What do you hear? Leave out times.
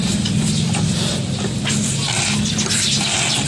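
Scattered metal clinks and taps of a socket wrench working the wheel lug nuts loose.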